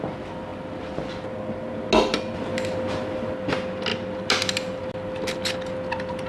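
Metal hand tools clinking and clanking as a socket and extension are set onto a bolt on a motorcycle's fairing bracket, with a sharp clank about one and a half seconds in and another just past halfway. Light ticking follows near the end, over a steady faint hum.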